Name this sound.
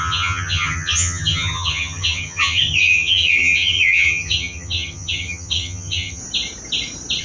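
birds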